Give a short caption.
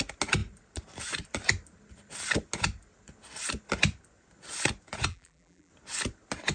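Pokémon trading cards being slid from the front of a hand-held stack to the back one at a time, giving quiet, irregular short swishes and flicks of card stock.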